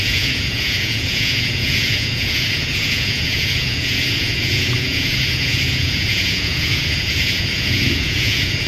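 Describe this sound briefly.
Steady night chorus of insects: a continuous high, shrill drone with an even pulse running through it.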